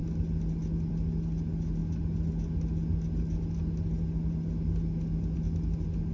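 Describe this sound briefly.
Boeing 737-800's CFM56-7B jet engines heard from inside the cabin while the airliner is on the ground, running at low, steady power: a steady low rumble with a constant hum that holds level without spooling up.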